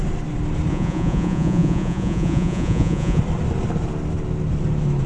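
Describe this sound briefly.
Supercharged LSA V8 car driven hard on track.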